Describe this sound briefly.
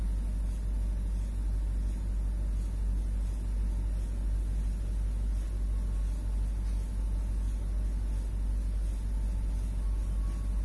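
Steady low rumble of the KA Prameks commuter train running, heard from inside the carriage.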